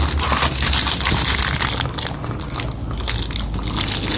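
Thin plastic bag crinkling as a wrapped microscope eyepiece is handled and turned in the hands: a run of small, irregular crackles, busiest in the first two seconds.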